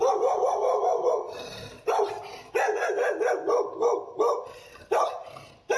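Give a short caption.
Labrador retriever barking loudly and repeatedly, about ten barks in a row, the first one drawn out.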